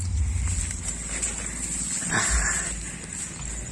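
Footsteps and rustling through rice plants, with a low rumble of wind on the microphone and a steady high whine throughout. A louder rustle comes about two and a half seconds in.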